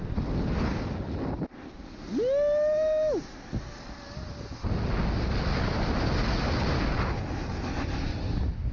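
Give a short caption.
Wind rushing over a mouth-mounted action camera while a snowboard slides and scrapes down groomed snow at speed, a steady loud noise throughout.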